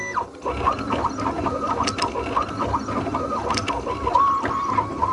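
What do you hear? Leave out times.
3D printer's stepper motors, at 1/32 microstepping, driving the x/y axes through multi-start leadscrews at high speed. The print head shuttles fast through infill, giving a rapid buzzing, sewing-machine-like chatter.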